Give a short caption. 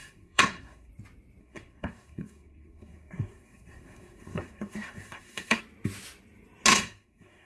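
Long thin wooden rolling pin (oklava) rolling and knocking on a tabletop as thin dough is wound round it and rolled out: irregular taps and clacks, some sharp and loud, with soft rubbing of hands on dough between them.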